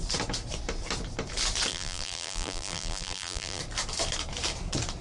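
Foil wrapper of a trading-card pack crinkling and crackling as it is torn open and pulled off the cards. A few light taps of cards being set down on a table come first.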